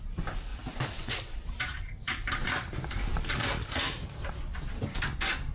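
A run of irregular knocks and clicks from doors, fittings and footsteps being handled and walked, over a steady low rumble.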